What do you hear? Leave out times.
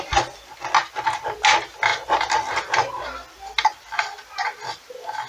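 Irregular clicks, taps and light scrapes of hands handling and fitting an amplifier's front panel onto its chassis.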